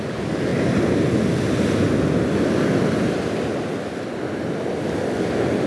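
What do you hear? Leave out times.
Surf on a sandy beach: small waves breaking and washing up the shore, a continuous low rushing that swells and eases several times as the waves roll in.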